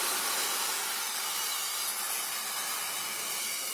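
Mammut avalanche airbag inflating: its high-pressure gas canister, charged to about 207 bar, discharging with a loud steady hiss while the bag draws in outside air as it fills. The hiss eases slightly as inflation goes on.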